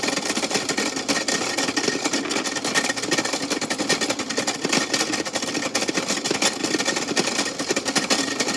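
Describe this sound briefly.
Toy Tide washing machine running in its cardboard box: its small electric motor whirs under a fast, dense, steady rattle, the pitch wavering slightly.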